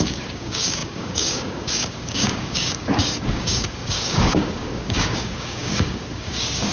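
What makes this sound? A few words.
knife on glove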